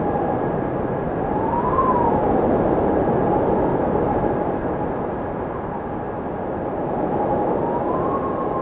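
Quadcopter drone's propellers humming with a steady whine. The pitch swells up and falls back twice, about two seconds in and again near the end, as the motors change speed.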